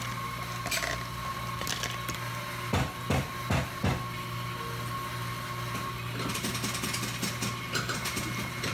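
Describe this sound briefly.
Ice cubes dropped into a plastic cup with four sharp knocks.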